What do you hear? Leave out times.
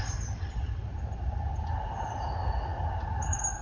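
Small woodland birds chirping, short high calls scattered through, over a steady low rumble.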